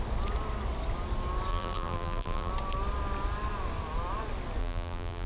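Spinning reel being cranked during a lure retrieve: a faint gear whine that wavers in pitch with the turning of the handle for about four seconds, then stops.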